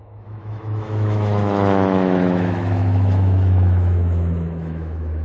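An engine passing by: a swell of noise with a whining engine note that falls steadily in pitch as it goes, over a steady low hum. It is cut off abruptly near the end.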